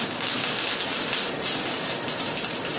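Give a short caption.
MIG welding arc on sheet steel, a steady crackling hiss.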